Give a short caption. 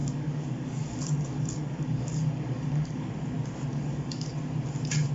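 Rotary pizza cutter rolling through a baked pizza's crust on a cutting board, giving scattered small scratches and clicks over a steady low hum.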